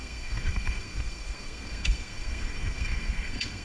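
Hardtail mountain bike rolling fast down a dirt forest trail: an uneven low rumble from the tyres and bumps, with a few sharp rattling clicks from the bike, the loudest about three and a half seconds in.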